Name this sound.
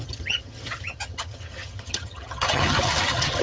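poultry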